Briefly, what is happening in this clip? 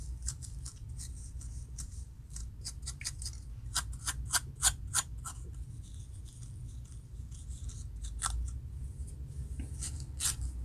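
Fine-tooth plastic comb scraping across a dry scalp between twisted locs, lifting dandruff flakes.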